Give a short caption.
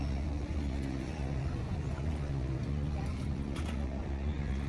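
Outdoor shoreline ambience: a steady low rumble of wind and bay water.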